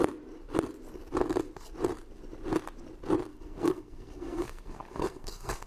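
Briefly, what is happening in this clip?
Close-miked crunching of crumbly white ice being bitten and chewed: dense crackling of ice breaking between the teeth.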